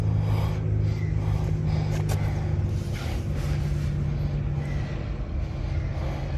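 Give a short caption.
Steady low mechanical hum, with a few faint short snuffles from pug and French bulldog puppies over it.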